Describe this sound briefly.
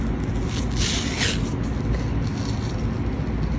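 Athletic tape being pulled off the roll and wrapped around an ankle.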